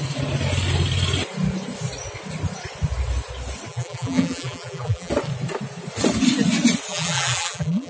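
A steady motor hum that cuts off suddenly about a second in, followed by irregular knocks and handling noise, and a short burst of hiss near the end.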